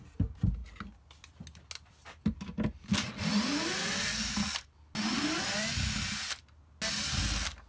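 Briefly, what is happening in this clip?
Cordless drill-driver driving screws into the wooden panel of a nest box.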